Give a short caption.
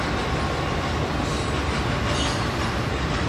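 Freight cars of two trains rolling by on adjacent tracks: a double-stack intermodal train overtaking a garbage train of loaded trash containers.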